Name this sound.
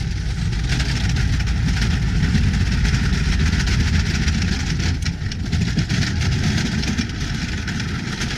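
motorboat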